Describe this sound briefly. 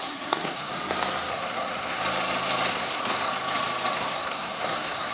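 A 2004 Volkswagen Jetta's 2.0-litre four-cylinder engine idling steadily.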